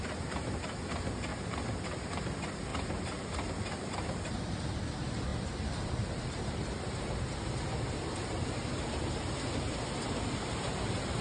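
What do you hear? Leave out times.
Water-powered sawmill machinery running.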